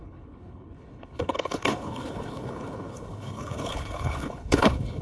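Skateboard on asphalt: a few sharp clacks of the board on the pavement about one and a half seconds in, then the wheels rolling steadily, and one loud clack near the end.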